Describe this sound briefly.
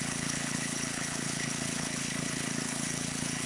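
Engine of a large water pump running steadily at constant speed.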